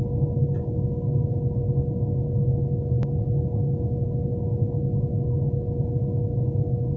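A steady low hum with a constant mid-pitched tone running through it, and one faint sharp click a little past two and a half seconds in.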